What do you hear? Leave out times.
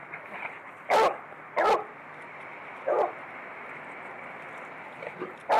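A dog barking in short, sharp single barks during rough play: about eight barks, irregularly spaced.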